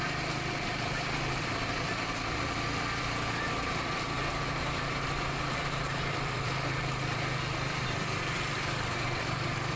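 Motorcycle engine running at a steady low hum while riding, with wind and road noise, heard from the rider's seat.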